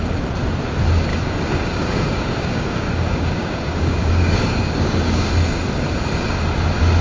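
Mediterranean surf breaking and washing over rocks, a steady rushing wash that swells a little a few times. Wind rumbles on the microphone, and the GoPro's waterproof case muffles the sound.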